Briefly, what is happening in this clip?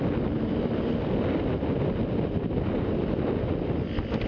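Husaberg FE 350 four-stroke single-cylinder dirt bike engine running hard under load, its pitch climbing in stepped runs through the gears several times.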